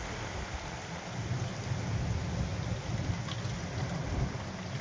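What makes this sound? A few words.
wind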